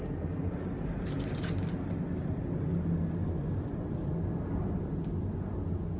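Airplane passing overhead, a steady low rumble heard from inside a house.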